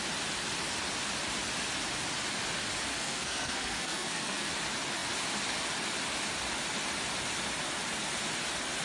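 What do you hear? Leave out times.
River water pouring over a stepped concrete weir and running through rapids.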